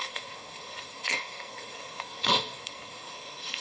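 A deck of playing cards being handled: a few faint ticks, then two sharp clicks about a second apart.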